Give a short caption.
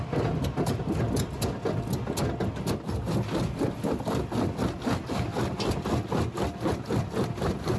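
Small jaw crusher running, its jaw and flywheel knocking in a fast, steady rhythm as rocks crack and grind between the jaw plates.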